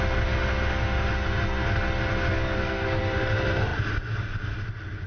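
Moped engine running at a steady high speed under the rider, with wind rumble on the helmet-mounted microphone; the engine note drops away about four seconds in and the sound fades out.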